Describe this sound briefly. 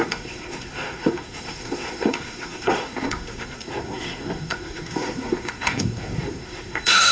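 Bandsaw cutting a wooden board.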